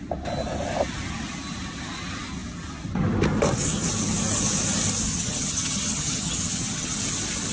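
Butter sizzling in a hot steel pan: a steady hiss that starts suddenly about three seconds in, with a sharp click as it begins. Before it, a low steady rumble.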